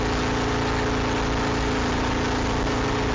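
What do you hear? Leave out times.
Stock car's V8 engine running hard at lap speed, heard very loud from inside the cockpit.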